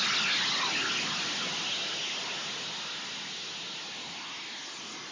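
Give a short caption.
Spectra liquid-fuel rocket engine, a hypergolic engine burning white fuming nitric acid oxidizer, firing on a static test stand.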